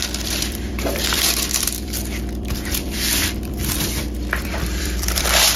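Stiff diamond-painting canvas crinkling and rustling in irregular bursts as hands press and smooth it flat. Under it runs the steady hum of a washing machine on its spin cycle.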